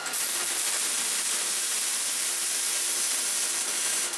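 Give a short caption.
Arc welding on steel tubing.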